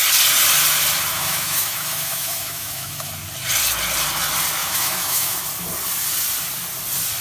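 Hot sugar syrup poured into a pan of ghee-roasted gram flour and semolina, hissing and sizzling loudly as it hits the hot fat. A second surge of sizzling comes about three and a half seconds in as more syrup goes in, then the hiss gradually dies down under the stirring spoon.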